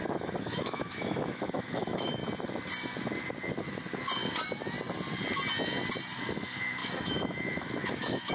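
Bucket truck engine and hydraulics running steadily while the aerial lift works in the tree, with scattered sharp clicks and snaps over it.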